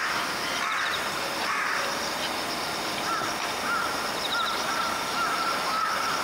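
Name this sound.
crow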